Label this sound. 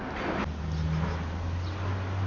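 engine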